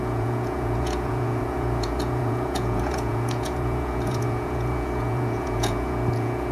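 Small, faint, scattered clicks of a flat ribbon cable being worked back into its connector on an LED TV panel's board by hand, over a low pulsing hum.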